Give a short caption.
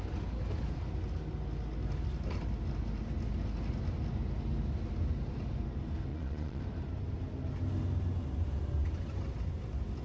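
Scania N230UD double-decker bus under way, heard from the passenger saloon.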